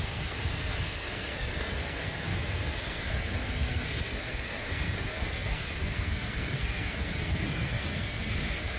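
Steady outdoor ambience: wind buffeting the microphone, a low irregular rumble under an even hiss.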